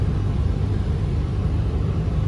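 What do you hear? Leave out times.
Steady drone of a Cessna 172's piston engine and propeller in cruise, heard inside the cabin, a low even hum with no change in pitch.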